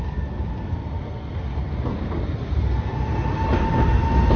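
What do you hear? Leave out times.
Hiroshima Electric Railway 5100-series Green Mover Max low-floor tram approaching and passing close by, growing louder.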